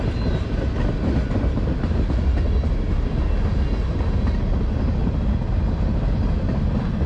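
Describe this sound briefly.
Freight cars of a passing mixed freight train rolling by: a steady, loud rumble of steel wheels on rail, with repeated clicks as the wheels cross rail joints.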